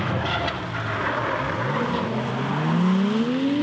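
Car engine revving hard, its pitch climbing steadily from about one and a half seconds in, over a loud rush of tyre noise on wet tarmac as the car is pushed through a bend.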